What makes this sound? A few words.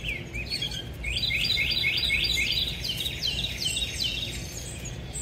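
bird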